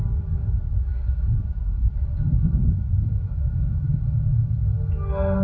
Kaliningrad, Russia, singing railings
contact microphones on the railings